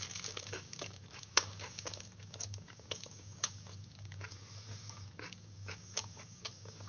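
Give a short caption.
Thin clear plastic bag crinkling as a slice of pizza is handled inside it. Scattered soft rustles and clicks.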